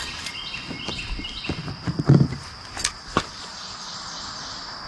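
Handling of metal multi-tool pliers being readied to unhook a small catfish: a thump about two seconds in, then two sharp clicks. Behind it, a steady high insect drone.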